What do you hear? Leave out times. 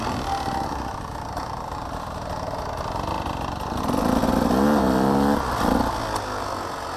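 Dirt bike engine heard from the rider's helmet camera, revving up and down as it is ridden over a rough dirt trail, with knocks and clatter from the bumps.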